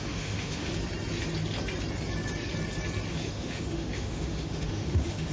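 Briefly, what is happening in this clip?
A steady rushing hiss, like running water or frying, that slowly fades, with a few light knocks now and then.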